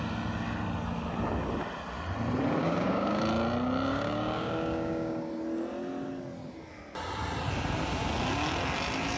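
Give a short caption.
Engines of a Hummer H1 and a Porsche Cayenne running and revving in deep snow as the Hummer tows the stuck Cayenne out on a strap, the pitch rising in several sweeps. The sound jumps abruptly in level a few times.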